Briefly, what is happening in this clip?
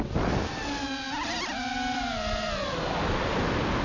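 FPV freestyle quadcopter's brushless motors and propellers whining, the pitch rising and falling repeatedly as the throttle changes, over wind noise on the microphone.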